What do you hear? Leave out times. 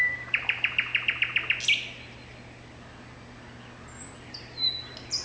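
A songbird singing in separate phrases.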